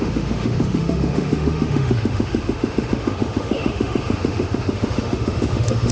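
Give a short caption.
An engine idling close by with a fast, even pulse.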